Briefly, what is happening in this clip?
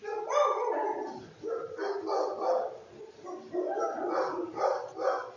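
Dogs in a shelter kennel barking over and over in bursts, with short lulls between volleys, the barks ringing off hard block walls.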